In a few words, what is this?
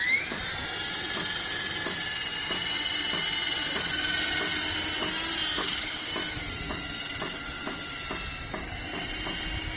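RC helicopter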